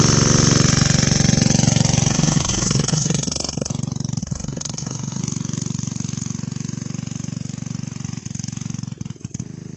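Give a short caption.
Single-cylinder 8 hp Briggs & Stratton engine on a homemade go-kart, running under load as the kart pulls away and fades into the distance.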